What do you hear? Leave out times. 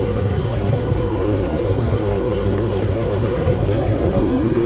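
Cab noise of a Siemens EuroSprinter class 120 electric locomotive running with a heavy freight train: a steady whine over the rumble of the running gear.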